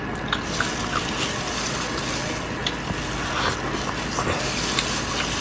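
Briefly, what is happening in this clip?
Close-miked eating sounds: wet chewing and tearing of a sauce-glazed grilled eel.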